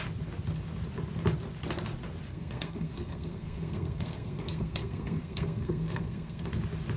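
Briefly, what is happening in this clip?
Wood fire burning in an open fireplace: irregular sharp crackles and pops from the burning logs over a steady low rumble of the flames.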